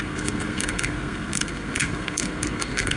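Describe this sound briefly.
Rake pick scraping and clicking over the pin tumblers of a brass padlock held under tension.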